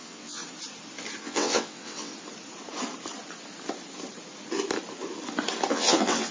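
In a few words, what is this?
cardboard box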